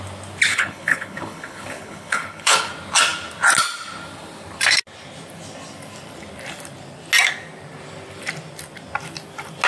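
A spoon tapping and scraping against a plastic plate in a series of sharp clicks, with a few short squeaks among them.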